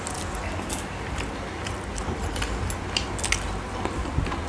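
Two people chewing gulab jamun, with scattered faint clicks and smacks throughout.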